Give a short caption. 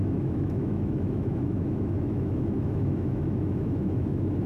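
Steady low rumble of cabin noise inside a Boeing 737-300 on its approach descent: jet engine and airflow noise heard through the fuselage, unchanging throughout.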